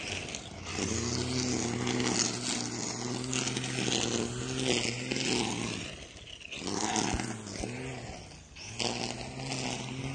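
Small two-stroke engine of a gas string trimmer running at high revs in three long bursts, its pitch rising and falling as the throttle is worked, easing off briefly twice between bursts, with a hiss of the line cutting weeds.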